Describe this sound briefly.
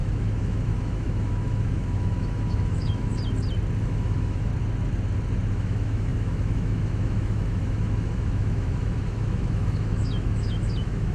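Steady low rumble of an idling vehicle engine.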